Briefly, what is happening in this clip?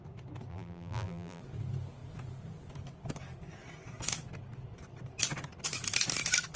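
Handling noise from an RC semi-truck model and its lowboy trailer: scattered small clicks and knocks as the cab is picked up and the trailer's loading ramps are folded.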